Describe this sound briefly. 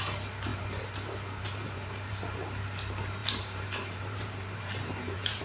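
Raw yardlong beans being bitten and chewed: irregular sharp crunches and clicks.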